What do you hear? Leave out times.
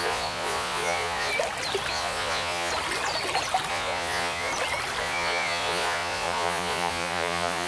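Water trickling and babbling steadily like a small stream.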